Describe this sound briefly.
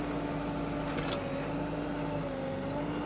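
JCB backhoe loader's diesel engine running steadily while its backhoe arm digs soil. A few short, sharp knocks sound through it.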